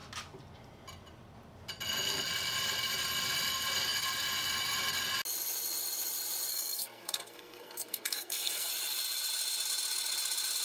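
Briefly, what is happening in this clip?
DeWalt angle grinder with a turbo diamond cup wheel running at full speed and grinding down a sandstone grinding wheel, rough-dressing it round.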